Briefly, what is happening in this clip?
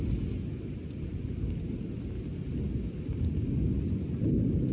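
Thunder rumbling in long, rolling peals during a thunderstorm.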